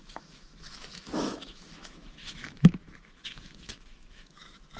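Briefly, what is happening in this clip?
Hands working on a disassembled Bafang G60 hub motor: scattered clicks and short rasps.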